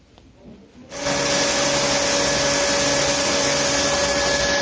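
Neato D7 robot vacuum's suction fan and brush starting up about half a second in, then running steadily at its highest power setting. It makes an even whooshing with a constant whine and a low, pulsing hum.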